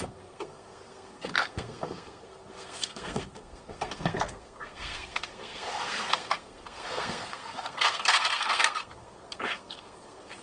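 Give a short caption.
Irregular wooden knocks, clicks and scraping as a timber garden gate is shifted and nudged into place between its posts on packing shims.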